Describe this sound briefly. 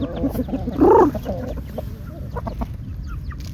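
Roosters crowing and clucking.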